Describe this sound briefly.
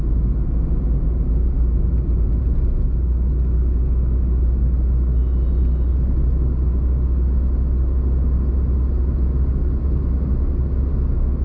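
A car driving, heard as a steady low rumble of engine and road noise.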